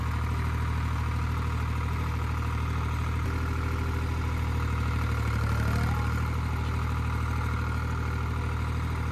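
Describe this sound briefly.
Lamborghini tractor's diesel engine running at a steady speed while it pulls a rear flail mower through grass.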